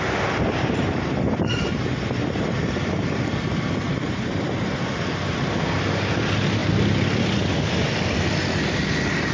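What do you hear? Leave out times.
Motorcycle engine running under way through traffic, its pitch rising and falling with speed, over a steady rush of wind and road noise.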